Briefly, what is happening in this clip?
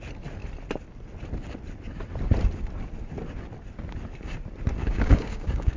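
Mountain bike riding fast down a rocky dirt trail: tyres rumbling and crunching over stones with frequent knocks and rattles from the bike, plus wind buffeting the microphone.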